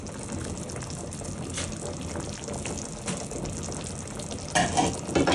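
Pot of vegetables and meat in broth simmering on a gas burner, a steady low bubbling hiss with a few faint ticks. Near the end come several sharp clatters and knocks of a utensil against the pot.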